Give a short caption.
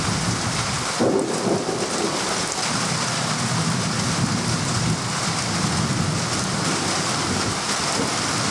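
Thunderstorm.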